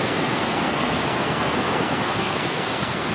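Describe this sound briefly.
Ocean surf: a continuous rush of waves breaking and washing onto the shore.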